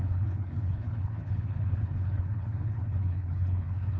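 Steady low mechanical hum of background machinery, with a faint small click near the end.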